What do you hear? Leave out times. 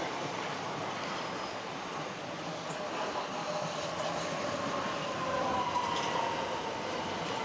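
Electric multiple-unit trains running at a station platform: a steady rumble of wheels on rail.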